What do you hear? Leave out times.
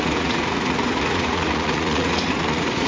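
Fishing boat's machinery running steadily, a constant loud drone with a steady low hum.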